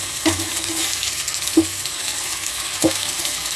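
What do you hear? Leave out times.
Raw banana slices shallow-frying in oil on a tawa, sizzling steadily.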